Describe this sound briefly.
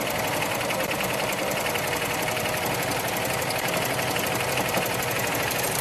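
Huskylock 936 serger running steadily as it stitches knit fabric.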